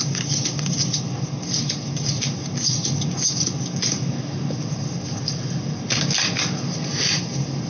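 2018 Bowman Draft baseball cards being flipped and slid against one another in the hands: an uneven run of light, crisp flicks and swishes, with a short lull about four and a half seconds in.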